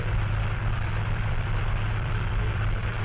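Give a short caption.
Bus engine, a Mercedes-Benz OM904LA turbodiesel, running at a steady, unchanging speed, heard from inside the bus. The air-conditioning compressor and its pulley run over the engine noise and partly mask it.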